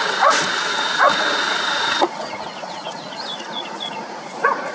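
Hunting dogs barking: three short barks in the first second and a half, then one more near the end.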